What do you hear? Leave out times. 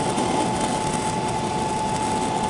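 Stick-welding arc of a 6010 electrode burning steadily at about 80 amps: an even, continuous crackle and hiss, with a thin steady whine underneath. The rod is being pushed and stitched through a ground-out downhill root pass to repair it.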